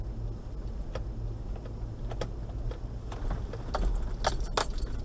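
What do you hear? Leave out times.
Toyota Land Cruiser 120 driving slowly, a steady low rumble of engine and road. Scattered clicks and rattles sound over it.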